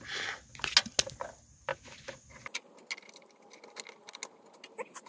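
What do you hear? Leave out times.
A plastic mower-deck belt cover being handled and fitted onto a lawn tractor deck: scattered clicks, knocks and light metal clinks, with a long run of quick, quiet ratchet clicks from a socket wrench tightening the cover's bolt.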